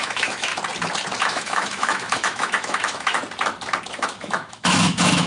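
An audience applauding, many hands clapping close together, with a short, loud thump near the end as the clapping fades.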